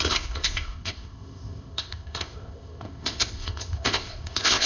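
Crinkling and crackling of a foil blind bag being handled and worked at to find a way to tear it open: scattered sharp crackles, sparse in the middle and turning dense and louder near the end.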